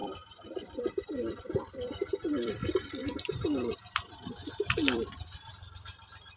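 Domestic pigeons cooing, several calls in quick overlapping succession that stop about five and a half seconds in. A few sharp clicks sound among the later coos.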